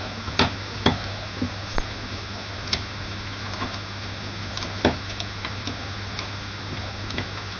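Screwdriver clicking and tapping against the plastic housing, screws and terminals of an electric cooker's base: a handful of scattered clicks, the sharpest and loudest about two seconds in.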